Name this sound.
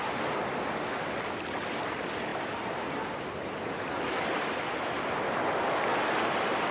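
ocean waves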